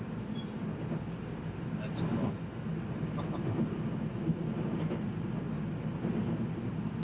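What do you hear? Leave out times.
Inside a moving train carriage: the steady low rumble of the train running along the rails.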